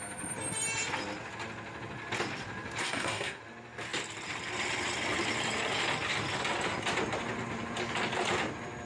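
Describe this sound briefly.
Natural-gas-powered automated side-loader garbage truck running while its hydraulic arm lifts a wheeled trash cart and tips it into the hopper: repeated knocks and clatter as the cart is shaken and banged against the truck, over the steady engine drone.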